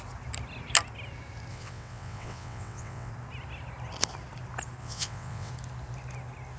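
Fishing reel being cranked during a lure retrieve: a steady low whir, with one sharp click about a second in and a few softer clicks a few seconds later. Faint bird chirps.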